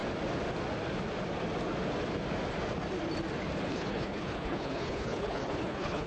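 Steady hubbub of a crowded exhibition hall, with a model train running along a layout's track.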